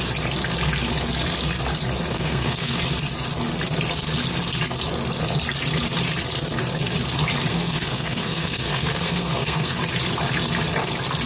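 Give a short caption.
Fisher & Paykel WL8060P1 top-loading washing machine filling, water running steadily into the tub.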